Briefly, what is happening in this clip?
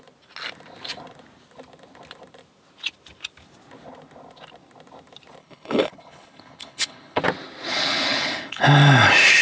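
Small clicks, taps and rattles of brass padlock lock-core parts and a key being handled.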